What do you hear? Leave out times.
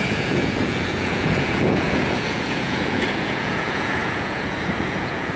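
Heavy road traffic passing close by: tyres and engines over a steady roar of road noise.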